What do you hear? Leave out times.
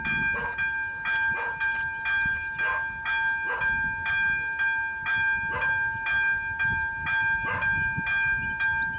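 Level-crossing warning bell ringing in a fast, even rhythm over a constant ringing tone. It signals that the crossing has been activated for an approaching train, with the red warning light flashing and the barriers about to lower.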